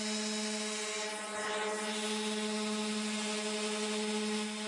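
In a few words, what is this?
orbital sander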